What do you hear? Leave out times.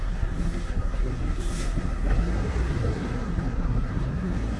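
Steady low rumble of engines.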